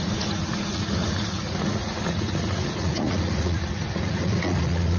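Bhature deep-frying in hot oil in a kadhai, a steady sizzle. A metal slotted spatula knocks against the pan twice, a little after three seconds in and again about a second and a half later.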